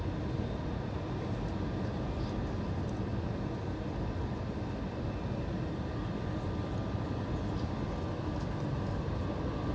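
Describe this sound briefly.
Steady cabin noise inside an Airbus A320 on approach: its engines and the airflow make a deep, even rush, with a few faint steady tones above it.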